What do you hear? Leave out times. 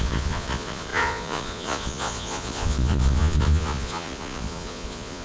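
Honeybees buzzing over an opened top-bar hive while a comb is handled.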